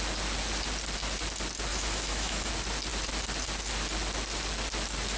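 Long-eared hedgehog chewing mealworms: irregular small crisp clicks and crunches, bunched about a second in, then scattered.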